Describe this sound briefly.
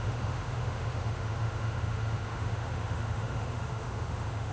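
1985 GMC Sierra Classic 2500 pickup's engine idling steadily: an even low hum with no revs or changes.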